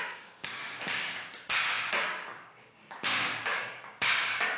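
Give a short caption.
Steel drawn repeatedly along steel as a card scraper's edge is worked with a steel tool.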